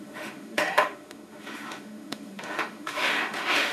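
Handling noise: a few sharp clicks and knocks, then bursts of crinkling rustle from packaging plastic being moved on a wooden table.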